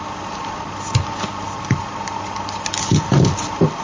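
Light clicks and taps of a battery pack of 18650 lithium-ion cells and a soldering iron being handled on a workbench, with a louder cluster of knocks about three seconds in as the pack is lifted and turned. A faint steady high tone sits underneath.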